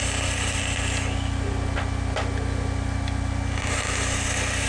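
Soft airy hiss of a long draw through a dual-coil rebuildable dripping atomizer with its airflow wide open, then a few faint clicks and a long breathy exhale of vapor near the end, over a steady low hum.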